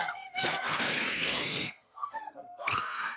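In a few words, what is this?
screaming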